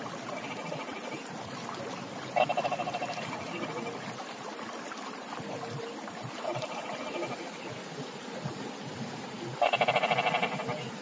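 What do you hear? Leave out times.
Frogs calling.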